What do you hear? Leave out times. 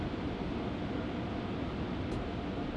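Automatic tunnel car wash heard from inside the car's cabin: a steady low rumble of the wash machinery with spray rushing against the body.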